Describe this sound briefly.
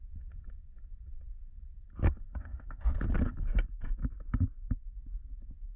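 Footsteps on a wooden cabin floor and the rustle and knock of a handheld camera being carried through a boat's interior, in irregular clusters over a steady low rumble.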